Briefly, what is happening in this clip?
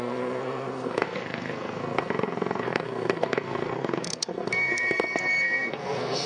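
Rally cars on a gravel forest stage, the engines revving up and down through gear changes as they approach and pass, with occasional sharp cracks.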